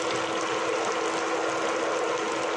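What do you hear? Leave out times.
Diced vegetables and fish balls sizzling steadily in a stainless steel pot, a soft even crackle with a faint steady hum underneath.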